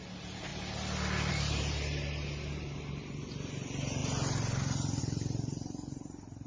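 A motor vehicle's engine passing by: it grows louder, swells twice with the loudest point a little past halfway, and fades out near the end.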